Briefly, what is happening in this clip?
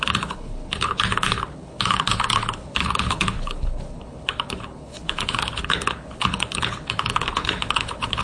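Typing on fully lubricated mechanical keyboards.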